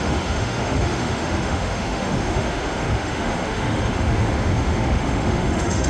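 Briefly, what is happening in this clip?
Wind buffeting the microphone: a steady, gusting low rush with no clear tones.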